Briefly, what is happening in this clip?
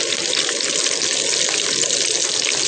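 Battered fish pieces deep-frying in hot oil in a clay pot, with a steady sizzling and crackling of bubbling oil.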